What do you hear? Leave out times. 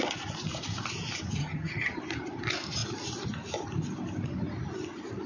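Small paperboard cartons being handled and opened by hand: card rustling and scraping, with a few sharp taps and clicks.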